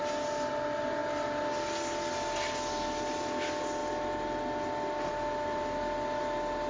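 Steady machinery running on a fishing boat, a constant drone with an unchanging high whine over a low rumble. A few light knocks come in the first half.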